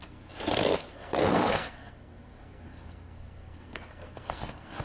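Cardboard shipping box being handled and torn open: two short scraping, rustling bursts about a second in, then a few faint taps and clicks.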